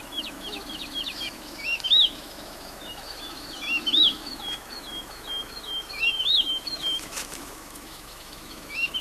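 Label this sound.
songbird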